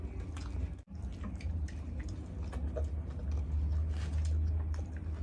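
Close-miked eating sounds of chole bhature eaten by hand: chewing, lip smacks, and wet squishing as fingers tear fried bhatura and scoop it through thick chickpea curry, with many small clicks. Underneath runs a steady low hum, and the sound cuts out briefly about half a second in.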